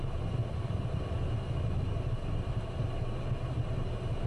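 Steady cockpit noise of a Cessna Citation business jet taxiing, its turbofan engines at idle: a low hum under an even hiss, with faint steady high-pitched whines.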